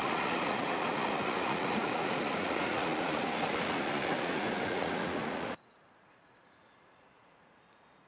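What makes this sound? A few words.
train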